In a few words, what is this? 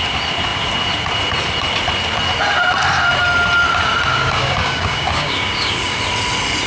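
rooster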